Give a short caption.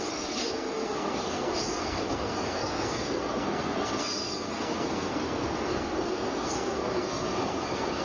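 Freight train of tank cars rolling past: a steady rumble of steel wheels on rail, with brief high wheel squeals and clicks from the passing wheels.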